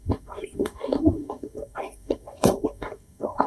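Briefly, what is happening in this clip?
Close-miked chewing of crispy fried food, a run of short wet crackles.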